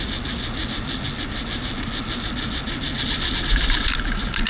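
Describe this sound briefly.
Dense, fine crackling and scratching heard underwater through a camera housing.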